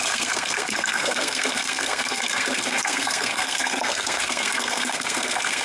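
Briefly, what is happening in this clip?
Shrine spring water trickling and running steadily over stone.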